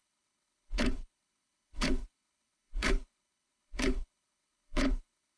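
A clock ticking once a second, seven even ticks with silence between them.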